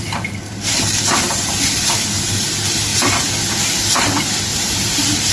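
Grated coconut and jaggery sizzling in a hot steel kadhai with ghee as the jaggery melts, stirred with a wooden spatula that scrapes the pan about once a second. The sizzle comes in about a second in.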